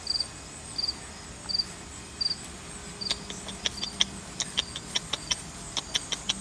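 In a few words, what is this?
cricket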